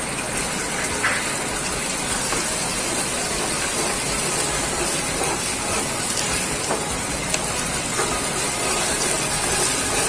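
Manchurian gravy simmering and bubbling in a non-stick wok while a silicone spatula stirs through it, at the stage where cornflour slurry has gone in to thicken the sauce. A steady wet bubbling hiss with faint scrapes of the spatula.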